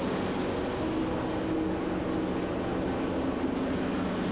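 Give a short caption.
Electric posho mill, a maize grinding mill, running steadily: a loud hum over a rushing grinding noise.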